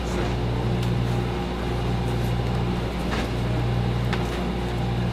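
Steady low mechanical hum of a ship's machinery below decks, with a few faint knocks of boxes being handled.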